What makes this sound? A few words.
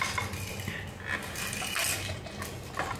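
plastic toy pieces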